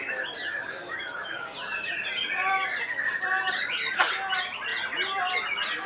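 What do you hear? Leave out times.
Several caged white-rumped shamas (murai batu) singing at once: a dense, continuous tangle of overlapping whistles and rapid trills.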